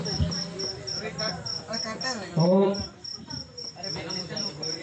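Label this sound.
cricket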